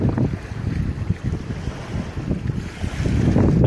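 Wind buffeting the microphone, an uneven low rumble that gusts stronger toward the end.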